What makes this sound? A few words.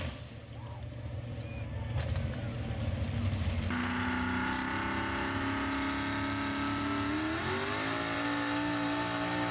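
truck engine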